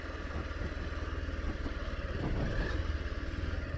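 Motorcycle engine running steadily at low speed while the bike rides over a rough dirt track.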